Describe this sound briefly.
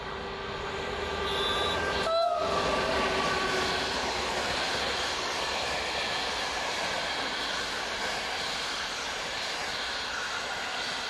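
EU07A electric locomotive and its Intercity passenger coaches passing at speed, with a steady rush and clatter of wheels over the rails.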